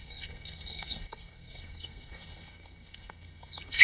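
Young chickens peeping over and over in short, high, falling calls, with one loud, sharp call near the end.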